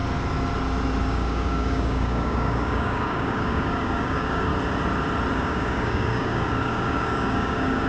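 Steady hum of a stationary Busan Metro Line 1 subway car's onboard electrical equipment and ventilation, heard from inside the car. Several thin, steady whining tones sit over the hum, and a deep rumble eases off about three seconds in.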